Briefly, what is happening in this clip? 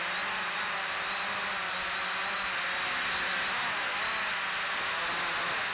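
Quanum Follow Me quadcopter's electric motors and propellers whining steadily, heard from the camera on board, the pitch wavering up and down as the motor speeds change.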